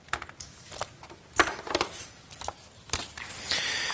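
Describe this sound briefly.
Scattered clicks, taps and rustling as a laptop presentation is set up at a lectern.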